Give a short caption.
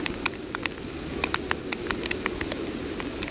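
Heavy rain falling, a steady hiss with many irregular sharp ticks of raindrops striking close to the microphone.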